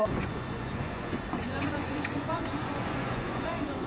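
Indoor speech cut off abruptly by an edit about a quarter-second in, then faint steady outdoor background noise with faint voices and a few light footsteps on brick paving.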